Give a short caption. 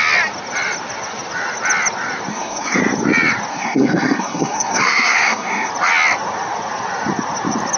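Birds calling.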